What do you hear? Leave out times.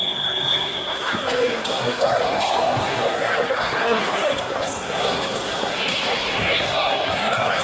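Basketball game sounds in an echoing gymnasium: a ball bouncing on the hardwood floor amid players' and spectators' voices calling out.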